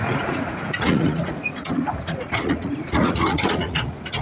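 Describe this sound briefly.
Sonalika DI 745 III tractor's diesel engine running.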